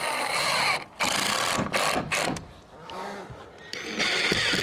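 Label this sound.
cordless drill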